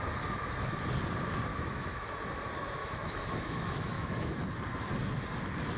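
A Boeing 747 Large Cargo Freighter's four turbofan engines during the landing rollout: a loud, steady deep rumble with a high whine that slowly drops in pitch as the engines wind down.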